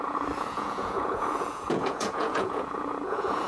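A steady room hum with faint even tones, interrupted about two seconds in by a few light knocks, typical of an object being handled.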